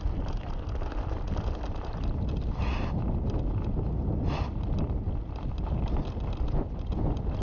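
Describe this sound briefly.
Mountain bike riding down a dirt trail: tyres rolling over dirt and stones and the bike rattling over bumps, under a steady rumble of wind on the action camera's microphone.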